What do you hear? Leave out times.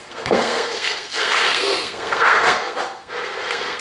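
Suspension trainer straps being handled and adjusted: nylon webbing rubbing and sliding, with scattered light clicks and knocks from the buckles and handles.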